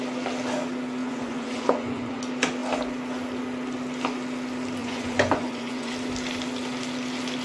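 Chicken pieces and vegetables sizzling in a nonstick frying pan as they are stir-fried with a spatula, with a few sharp knocks of the spatula against the pan.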